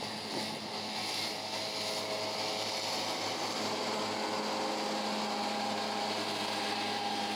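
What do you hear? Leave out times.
John Deere 6930 tractor's six-cylinder diesel and its Kuhn front-and-rear disc mower combination running steadily while cutting hay. The sound grows louder as the rig approaches.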